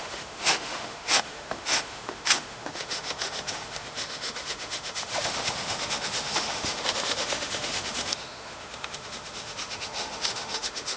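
Knife blade whittling a wooden stick, shaving off thin strips of wood. A few separate scraping strokes come about a second apart at first, then faster, closer strokes follow.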